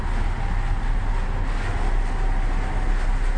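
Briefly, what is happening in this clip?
Kapok (silk-cotton) cleaning machine running steadily, a loud mechanical drone with a low hum underneath.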